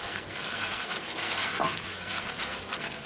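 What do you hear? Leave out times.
Hands in plastic gloves rubbing a wet chili paste marinade into a whole snakehead fish in a stainless steel pot: steady wet rubbing and glove rustle, with four light clinks against the pot.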